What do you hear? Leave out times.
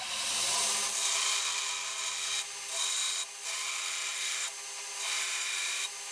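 Belt grinder running, grinding the rusty steel head of an old ball peen hammer against the belt.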